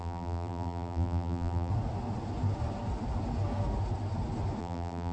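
Diesel engine of a crane running steadily while it lifts a steel pile casing, heard from inside the operator's cab: an even, low rumble.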